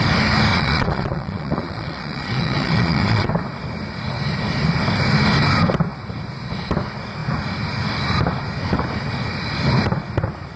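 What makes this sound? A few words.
fireworks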